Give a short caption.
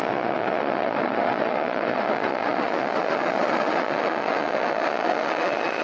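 Renfe Cercanías electric commuter train running into an underground station.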